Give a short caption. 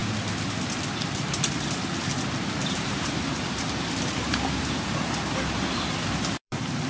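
Steady hiss of outdoor background noise, with scattered faint ticks.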